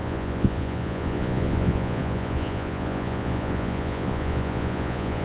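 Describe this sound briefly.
Steady rushing wind noise on an outdoor microphone, heaviest in the low end, with a few brief low thumps of buffeting.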